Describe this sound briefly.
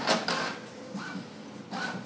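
HP Deskjet Ink Advantage 3548 inkjet printer printing its alignment page after a cartridge change.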